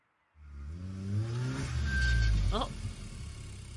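A car arriving: an engine sound fades in about half a second in, rises in pitch as it grows louder, then settles and keeps running as the car pulls up.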